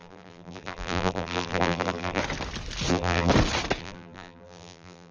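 Cave-in: rocks and rubble crashing down in a dense clatter of impacts that builds, peaks about three seconds in, then dies away.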